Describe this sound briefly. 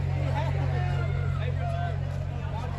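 A pickup truck's engine running steadily at a crawl as it passes close by, under the chatter of a street crowd.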